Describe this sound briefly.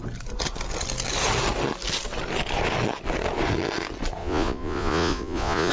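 Close-miked crunching and chewing of frosty, snow-like ice chunks: a dense run of many quick crunches and crackles.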